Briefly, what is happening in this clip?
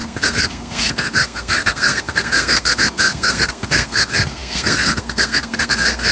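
Soft 8B graphite pencil (Staedtler Mars Lumograph Jumbo) scratching across lined paper in quick short strokes as it writes Korean letters, with brief pauses between syllables.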